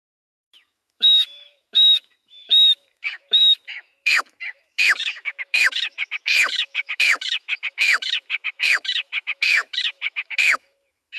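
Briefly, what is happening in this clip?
Young francolin (teetar) chicks calling.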